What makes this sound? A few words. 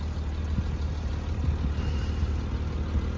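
car engine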